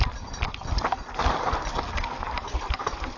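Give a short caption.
A dog running fast down a dirt trail, heard through a camera harnessed to its body: a dense, irregular patter of paw strikes and jolts rattling the mount, with the low rumble of its motion.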